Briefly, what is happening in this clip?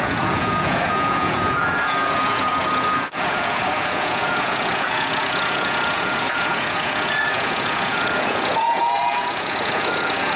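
Steam traction engines running as they roll over a dirt show field, a steady mechanical din.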